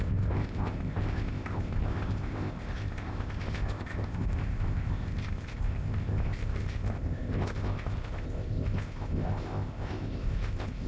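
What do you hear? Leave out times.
Wind buffeting the microphone, with a downhill mountain bike's tyres rumbling over rock and loose gravel at speed and constant small knocks and rattles from the bike as it takes the rough ground.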